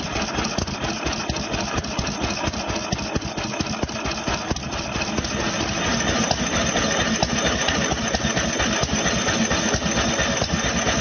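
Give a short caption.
Two 2 HP Sundial stationary engines, a Type A and a Type B, running together.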